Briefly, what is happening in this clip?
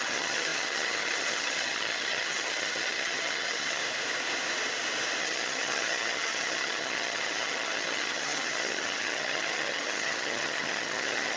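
Steam train passing close by: a loud, steady hiss.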